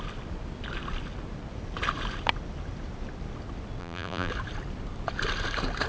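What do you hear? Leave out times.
A hooked redfish thrashing at the water's surface beside a kayak, making a series of irregular splashes several times over.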